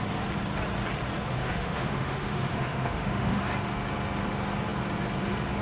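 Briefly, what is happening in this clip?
Steady city background noise: a low rumble of traffic with a faint steady hum underneath.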